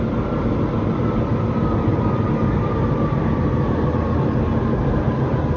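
A steady low rumble with a faint whine that slowly falls in pitch.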